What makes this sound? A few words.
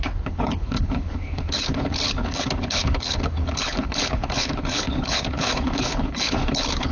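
ratchet wrench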